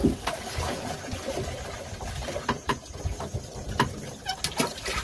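Light trickling and splashing of water around a small wooden outrigger boat, with scattered small clicks and knocks.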